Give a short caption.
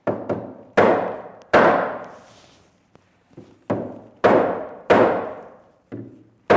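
Mallet knocking a wooden block on a workbench leg: about a dozen uneven blows, light taps mixed with five heavy thunks, each heavy blow ringing out briefly.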